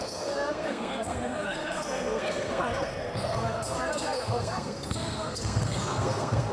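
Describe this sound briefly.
Basketball game on an indoor hardwood court: the ball bouncing, many short high-pitched sneaker squeaks on the floor, and players calling out, all echoing in a large hall.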